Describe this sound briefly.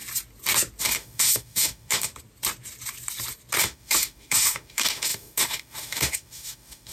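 A tarot card deck being shuffled overhand by hand: an irregular run of quick clicks and slaps of the cards, a few of them louder than the rest.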